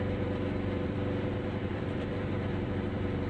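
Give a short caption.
Goggomobil's two-stroke twin-cylinder engine running at a steady cruise, heard from inside the cabin, with a steady engine note and road noise.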